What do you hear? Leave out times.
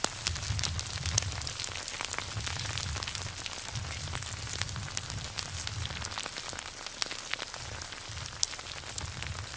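Dense crackling noise with many scattered sharp pops and ticks, over a low rumble that swells and fades irregularly.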